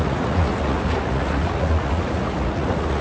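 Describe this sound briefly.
Small sea waves washing against shoreline rocks in a steady wash, with a low, gusty rumble of wind on the microphone underneath.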